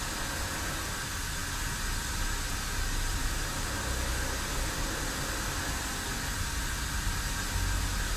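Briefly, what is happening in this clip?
Cast-iron tea kettle simmering on a sunken charcoal hearth: a steady hiss over a low rumble that swells and fades, the 'wind in the pines' sound of water kept near the boil for tea.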